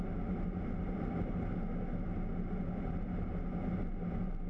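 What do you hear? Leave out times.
Steady in-flight jet aircraft noise heard from inside the aircraft: an even rushing drone with a constant low hum that does not change.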